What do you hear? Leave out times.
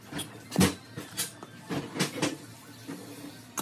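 Scattered clicks and knocks of kitchen handling: a salt canister, a spice jar and a metal spoon tapping against plastic divided plates and the countertop.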